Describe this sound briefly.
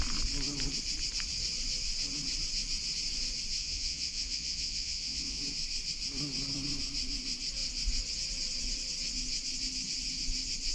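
Cicadas singing.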